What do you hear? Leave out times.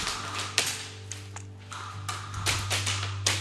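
Airsoft guns firing in quick, irregular volleys, with BBs cracking against hard surfaces.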